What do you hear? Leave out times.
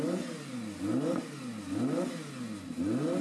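Audi R8 V10 safety car's engine being revved again and again.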